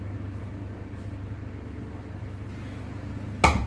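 A steady low room hum, then a sharp knock near the end.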